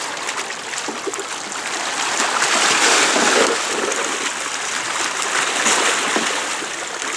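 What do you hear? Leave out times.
Seawater lapping and washing against a harbour quay.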